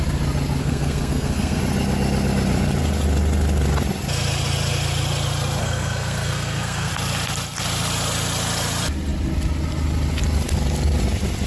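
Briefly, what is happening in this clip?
A car's engine running at low revs while its tyre creeps over objects on asphalt, with crackling, crunching and a few sharp cracks as they are crushed.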